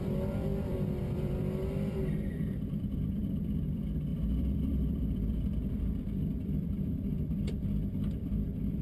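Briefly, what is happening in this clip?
Mitsubishi 3000GT VR-4's twin-turbo V6 running steadily, heard from inside the cabin.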